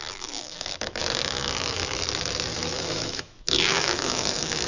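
Plastic protective liner being peeled off 3M double-sided adhesive tape, a long tearing peel in two pulls, with a short break before the second, loudest pull about three and a half seconds in.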